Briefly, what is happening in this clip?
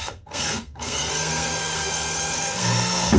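AEG cordless drill driving a screw through an aluminium bracket: two short blips of the motor.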